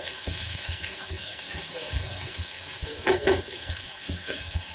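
Green masala paste frying in hot mustard oil in a non-stick pan with a steady sizzle, stirred with a wooden spatula. Two sharp knocks come about three seconds in.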